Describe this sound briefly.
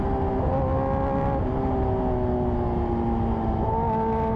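Kawasaki Ninja H2R's supercharged inline-four running at road speed. Its pitch climbs and falls again and again as the throttle is opened and eased.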